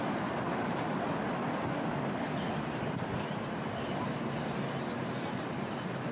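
Steady street traffic noise, with a few faint knocks and some faint high-pitched chirping tones through the middle.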